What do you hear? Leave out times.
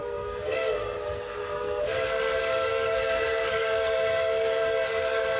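Three-chime steam whistle of ET&WNC No. 12, a 1917 Baldwin narrow-gauge 4-6-0, blowing one long chord whose pitch sags briefly several times, with a hiss of steam.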